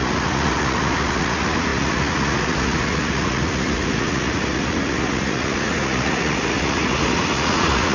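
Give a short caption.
Black Sea storm surf breaking on the shore, a steady rush of waves with wind buffeting the microphone.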